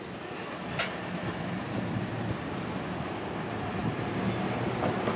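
Double-stack intermodal freight train rolling away over the rails: a steady rumble of wheels on track that grows slightly louder toward the end, with one sharp click about a second in.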